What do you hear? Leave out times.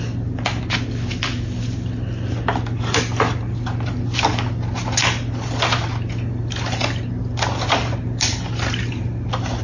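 Irregular light clicks and rustles as pussy willow branches are handled in an aluminium foil tray of liquid dye, over a steady low hum.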